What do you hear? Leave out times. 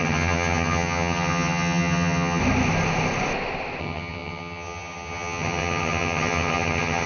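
Steady outdoor rushing noise from a rail webcam's microphone.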